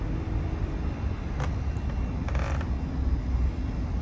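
Outdoor evening background: a steady low rumble, with a faint sharp click about one and a half seconds in and a brief rustle a little after two and a half seconds.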